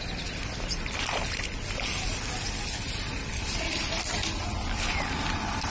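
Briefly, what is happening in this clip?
Steady outdoor background noise on a grassy bank, with a few scattered faint clicks and rustles.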